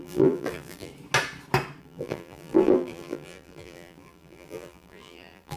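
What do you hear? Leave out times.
Knocks and clinks of a metal tea tin and its lid being handled over a ceramic mug.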